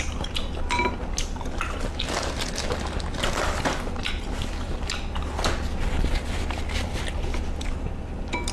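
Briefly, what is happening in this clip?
Close-miked chewing and biting into chewy duck meat on the bone, with many small wet clicks and crunches.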